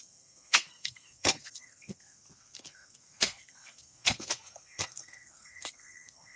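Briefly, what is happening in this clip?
A dodos (long-poled palm chisel) chopping into the frond bases of a low oil palm.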